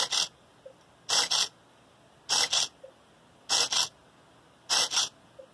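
Small blue hobby micro servo whirring in short double bursts about every 1.2 seconds, five times, as the Arduino drives it back and forth to move the model Stirling engine's displacer rod.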